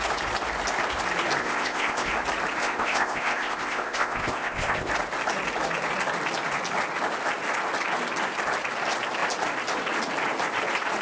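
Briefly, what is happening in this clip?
An audience applauding steadily.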